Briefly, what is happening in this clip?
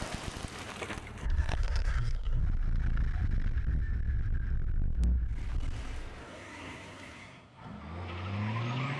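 Race truck engine revving hard in repeated rising sweeps while its tyres squeal and skid as it drifts on tarmac.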